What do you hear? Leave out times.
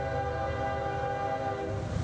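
CSX freight locomotive's multi-chime air horn blowing a series of long blasts with short breaks, as for a grade crossing, while the train approaches.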